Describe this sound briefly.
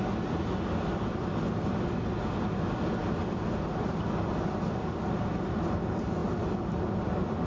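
Steady road and tyre noise heard from inside the cabin of a 2011 VW Tiguan cruising at highway speed.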